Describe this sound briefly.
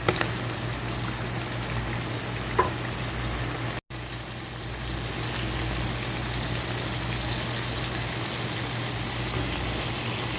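Thick mutton curry simmering in a pot.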